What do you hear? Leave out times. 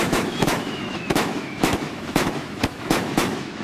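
A 100-shot Polish firework battery, the El Titanio, firing without a break.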